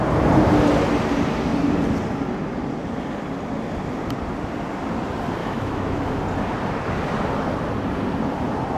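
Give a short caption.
Road traffic passing by: vehicles swell and fade several times over a steady background hum.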